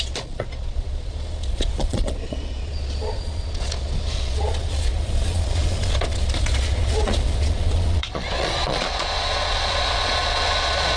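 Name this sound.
heat gun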